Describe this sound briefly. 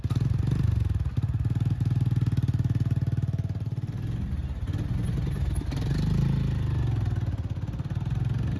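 TVS Radeon motorcycle: a few clicks and light knocks as it is readied.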